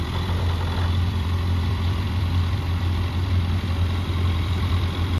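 Heavy truck engine running steadily with a deep, even drone, cutting off abruptly near the end.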